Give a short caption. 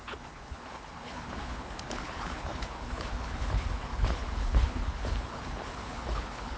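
Footsteps of a walker on paths and cobblestones, heard as a string of sharp steps.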